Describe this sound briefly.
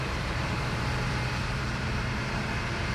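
Claas Lexion 430 combine harvester running under load while threshing rapeseed: a steady, loud engine and machinery drone with a deep hum.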